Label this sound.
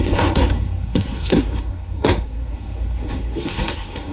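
door lock hardware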